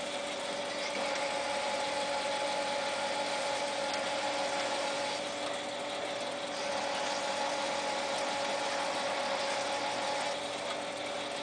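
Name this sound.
turret lathe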